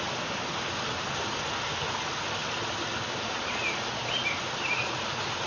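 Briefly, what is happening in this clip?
Steady outdoor background hiss.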